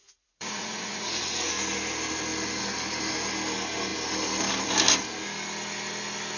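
Jigsaw mounted upside down under a table, switched on about half a second in and sawing through a small pine board, with a sharp burst near the end of the cut. It then runs free more evenly and is switched off near the end, winding down.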